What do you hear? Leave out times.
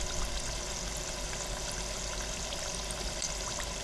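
Loempia deep-frying in hot oil in an electric deep fryer's basket.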